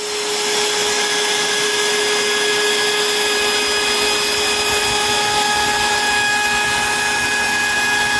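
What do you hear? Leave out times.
CNC router spindle running at high speed.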